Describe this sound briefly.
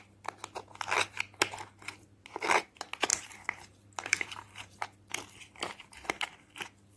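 Sticky slime being worked by hand and squeezed out of a thin plastic cup.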